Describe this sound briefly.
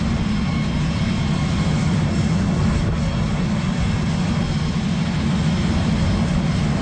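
Steady loud mechanical drone with a rushing hiss, with a few faint steady high whines on top, as a hose nozzle sprays de-icing fluid onto an aircraft.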